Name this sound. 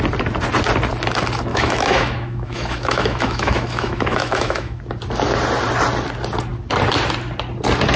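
plastic bag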